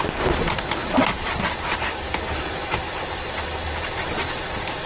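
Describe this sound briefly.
Plastic pry tool working around the edge of an Acer Swift 1 laptop's bottom cover: irregular sharp clicks and snaps, some in quick runs, as the cover's retaining clips let go.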